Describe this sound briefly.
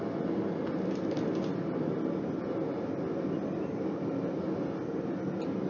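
Two sharp hammer strikes on a small hand punch against the steel of a forged scorpion on the anvil, punching its eyes.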